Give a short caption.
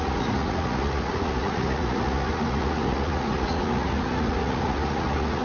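Fishing trawler's engine and machinery running, a steady loud drone with a constant low hum.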